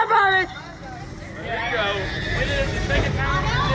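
A man's loud shout in the first half second, then indistinct talking and background chatter over a steady low rumble.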